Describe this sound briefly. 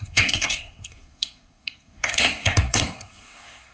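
AA batteries being pushed into the spring-contact battery compartment of a smart deadbolt's interior unit: irregular sharp plastic clicks and clacks in small clusters.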